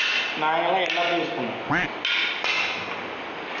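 Pool cue striking the cue ball and billiard balls clacking together: a sharp clack at the start, another about a second in, and two more in quick succession past the middle.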